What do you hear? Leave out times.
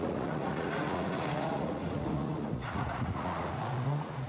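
Fiat Cinquecento rally car engines accelerating hard through the gears on loose gravel stages, the pitch climbing and dropping back at each upshift. There are several separate passes, with stretches of gravel and tyre noise between them.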